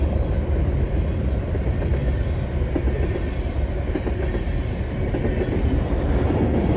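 Freight cars of a Union Pacific mixed freight train, covered hoppers and tank cars, rolling past on the rails: a steady low rumble of steel wheels on track.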